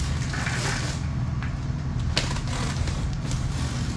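Box cutter slicing the packing tape on a cardboard box, with scratchy rustling of the cardboard and a sharp click about two seconds in, over a steady low hum.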